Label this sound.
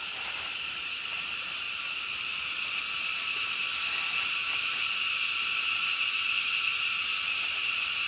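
insects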